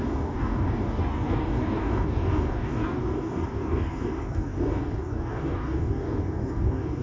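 A steady low rumbling noise that does not let up, with no clear strokes or tones.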